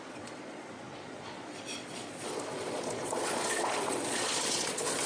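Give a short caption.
A ladle stirring thin sambar in a steel pot.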